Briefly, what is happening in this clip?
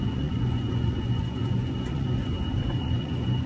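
Steady low electrical hum with a faint, thin high-pitched whine above it: room tone, with a few faint ticks.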